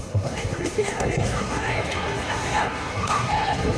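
Boxing-arena sound during a live bout: ringside voices shouting over dull thuds from the ring, with a sharp click about three seconds in, in the last seconds of a round.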